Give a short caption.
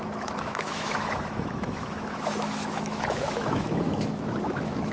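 Kayak paddle strokes: the blade dipping and splashing in the sea.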